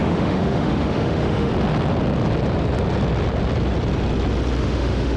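Biplane's radial engine running steadily in flight under heavy rushing wind across a wing-mounted camera, a continuous loud drone and roar; the deep low hum grows a little stronger in the second half.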